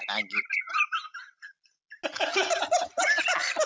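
Voices talking over an online audio chat room, with a brief pause about halfway through.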